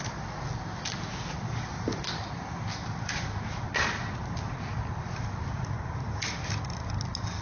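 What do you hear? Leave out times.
Clear protective plastic film being peeled off a flat-screen TV: irregular sharp crackles and clicks, a dozen or so, over a steady low hum.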